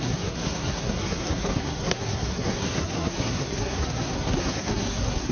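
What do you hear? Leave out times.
Wind rushing over a camera mounted on a moving motorcycle, with the engine's hum faintly audible underneath, its pitch drifting slightly.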